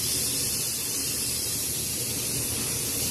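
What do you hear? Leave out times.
Gravity-feed spray gun hissing steadily as it atomises paint with compressed air.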